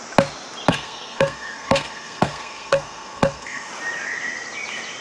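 Tarp stake being hammered into the forest floor: eight sharp, even blows about two a second, stopping about three seconds in.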